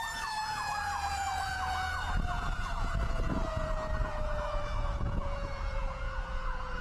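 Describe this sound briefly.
Ambulance and fire engine sirens passing close by. Slow wails alternate with a rapid yelping warble.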